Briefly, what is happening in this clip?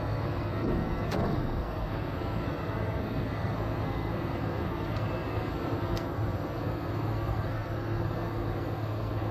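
Heavy rotator wrecker's diesel engine running steadily to power the boom as it lifts a leaning loaded trailer by its axles, with a handful of short sharp knocks scattered through.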